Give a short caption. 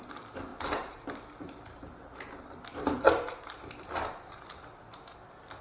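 Irregular knocks, clicks and short scrapes of a hand tool working staples and nails out of the wood framing and drywall edges of an open wall cavity. A few longer scraping spells stand out among the knocks.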